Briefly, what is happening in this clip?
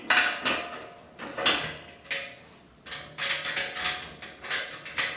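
Stainless steel valve and fittings clinking and clanking against each other and the tank as they are handled and fitted to the bottom port of a stainless conical fermenter. It is a quick, uneven run of metallic clicks with a light ring.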